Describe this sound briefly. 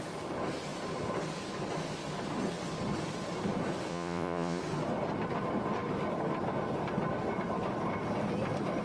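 Climax No. 6 geared steam locomotive's steam whistle blowing.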